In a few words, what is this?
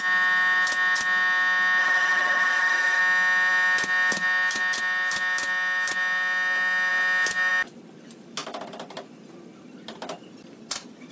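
nail gun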